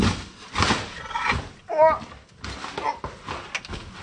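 Cylinder head being lifted off the engine block: several separate metal clunks and knocks as the heavy head is worked free and carried away.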